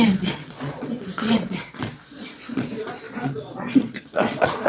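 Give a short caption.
Small dog growling in play while it mouths a man's hand.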